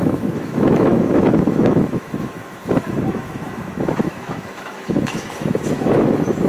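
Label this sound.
crowd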